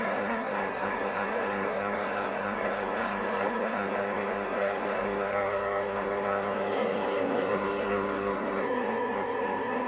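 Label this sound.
subwoofer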